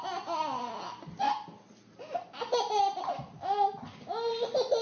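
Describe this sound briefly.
A baby laughing hard in repeated bouts, each laugh rising and falling in pitch, with short pauses between bouts.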